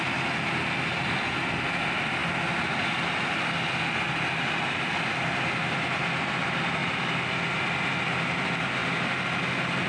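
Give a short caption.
Large John Deere tractor's diesel engine running steadily at idle.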